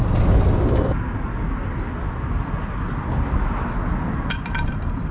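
Steady low rumble of city street traffic. About four and a half seconds in, a few sharp clinks.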